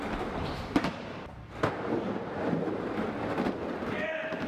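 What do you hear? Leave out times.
Skateboard wheels rolling and carving around a wooden bowl in a continuous rumble, broken by a few sharp knocks.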